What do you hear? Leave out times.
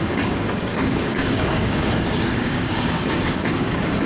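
Freight train of container flatcars rolling past, a steady rumble of wheels on rail with a constant stream of clicks and knocks from the wagons' wheels and couplings.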